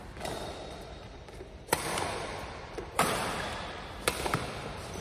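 Badminton rackets striking a shuttlecock during a rally: three sharp cracks about a second apart, about two, three and four seconds in, with a smaller knock just after the last, each echoing in the large hall.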